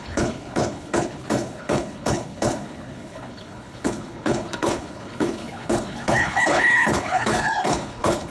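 Rhythmic sharp knocks of something being struck, about three a second, with a break of about a second before the middle. A rooster crows once, a long crow lasting over a second, past the middle while the knocking goes on.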